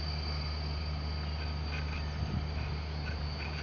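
Steady high-pitched drone of insects, with a faint steady low hum underneath and a few faint high chirps.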